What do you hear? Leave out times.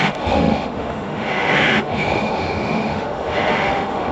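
Two fighting bulls snorting at each other as they push head to head.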